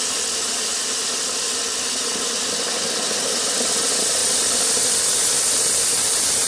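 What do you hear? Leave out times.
Turbocharger-based DIY gas turbine running at speed.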